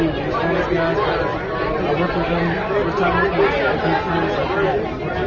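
People talking over one another in steady, overlapping chatter.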